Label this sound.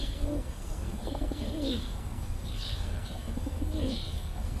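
pigeon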